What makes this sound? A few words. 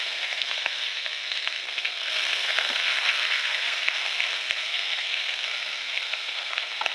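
frying onions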